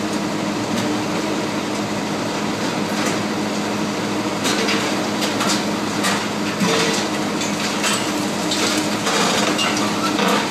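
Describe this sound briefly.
Long-reach demolition excavators running with a steady engine hum while their crusher jaws break up a building's concrete facade.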